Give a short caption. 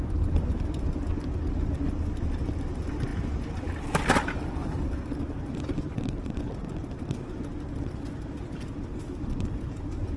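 Steady low rumble of a bicycle rolling over brick paving.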